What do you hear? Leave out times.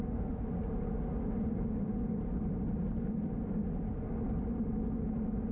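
Wind and road noise on a bicycle-mounted camera while riding a road bike at race speed: a loud, steady rush with a constant hum under it.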